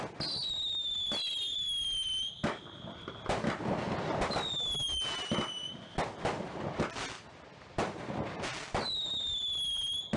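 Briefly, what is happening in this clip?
Lesli Counterstrike 49-shot fireworks cake firing.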